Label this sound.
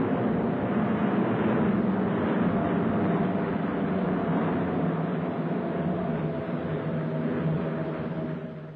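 aircraft engine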